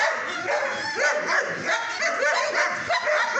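Several kennel dogs barking and yipping over one another in a continuous, overlapping chorus.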